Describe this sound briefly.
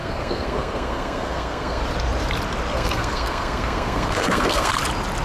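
Steady rush of fast, high creek water over rocks.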